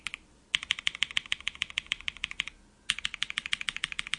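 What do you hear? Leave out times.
Akko ACR PRO 75 acrylic-cased mechanical keyboard being typed on fast, with Tecsee Ice Candy linear switches lubed with Krytox 205g0 and lubed, tuned stabilisers under ASA-profile keycaps.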